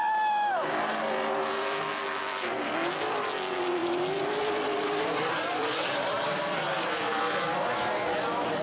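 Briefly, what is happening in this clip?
NASCAR stock cars racing past on a short oval, several V8 engines at high revs overlapping, their pitch rising and falling as they pass.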